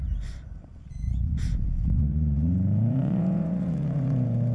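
Subaru Forester's flat-four engine revving up and easing back to a steady speed as its wheels spin in deep snow, with the car stuck. There is low rumbling and two brief rushes of noise before the rev.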